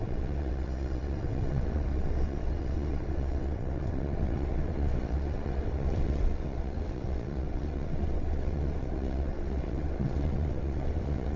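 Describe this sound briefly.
Steady low rumble of tyre and engine noise heard from inside a car's cabin while driving at road speed.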